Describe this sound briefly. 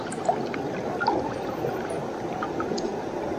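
River water running and gurgling steadily, with a few faint ticks.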